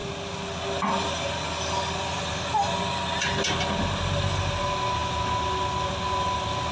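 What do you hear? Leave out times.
Tracked hydraulic excavator working: its diesel engine runs steadily.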